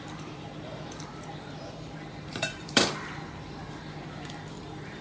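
Stainless steel plate and bowls clinking as food is taken by hand: a light click at the start, then a small knock and a louder, briefly ringing clink about three seconds in.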